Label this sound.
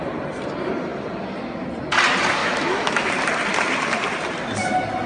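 applause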